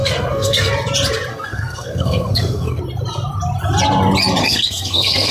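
Lovebirds chattering, a steady run of short, sharp, high-pitched chirps and squawks that grows busier and louder near the end.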